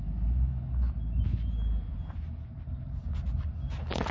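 A steady low motor rumble, like an engine running nearby. Near the end come a few clicks and a short rustle as the phone camera is handled.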